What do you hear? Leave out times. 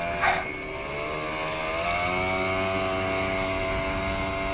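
Motor scooter engine running while riding, its pitch rising and falling with the throttle.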